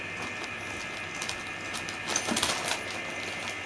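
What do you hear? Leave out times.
Small battery motor of a motorised cat toy running steadily with a thin whine.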